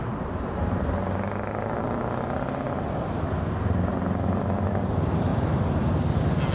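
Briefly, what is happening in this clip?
Scania R560's V8 diesel engine pulling a tractor unit past at low speed, its note climbing a little as it pulls away.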